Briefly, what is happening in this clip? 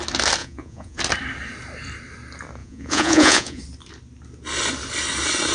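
Slurping the last of a lemonade from a plastic cup in two long pulls.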